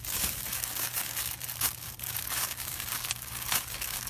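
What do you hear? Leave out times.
Clear plastic wrapping crinkling and rustling continuously as a motorcycle rack sealed in it is handled inside a cardboard parts box.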